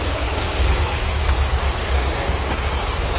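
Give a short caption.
Wind buffeting the phone's microphone: a low, uneven rumble throughout.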